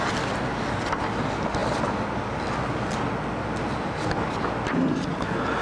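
Sheets of paper being handled and shuffled close to a podium microphone, with scattered crackles over a steady background rumble.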